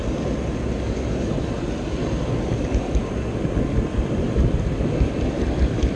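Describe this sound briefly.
Steady low rumble of a model train rolling along its track, heard from a camera riding on the train, with a few faint light clicks over it and the background hum of a large hall.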